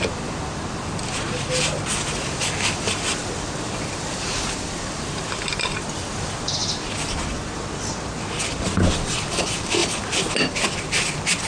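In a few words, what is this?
prying tool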